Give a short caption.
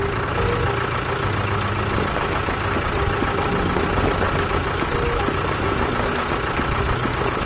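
A small motor running steadily.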